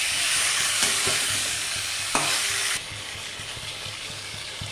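Chicken pieces and onions sizzling in hot oil in a metal kadai as they are stir-fried for chicken kosha, with a spatula scraping and turning them. The sizzle drops suddenly in level about three seconds in.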